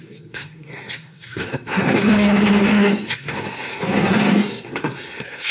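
Metal table legs dragged across a concrete floor, grinding and scraping in a few separate pushes starting about one and a half seconds in, with a quiet stretch before.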